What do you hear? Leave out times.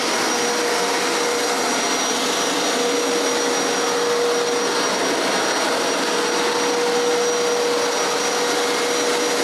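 Hoover PowerScrub XL Pet upright carpet cleaner running steadily as it scrubs and extracts carpet. Its motor holds one steady tone over a constant rushing suction noise.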